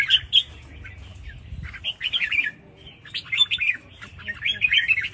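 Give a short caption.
Red-whiskered bulbul singing: short phrases of quick, falling whistled notes repeated over and over with brief pauses between them.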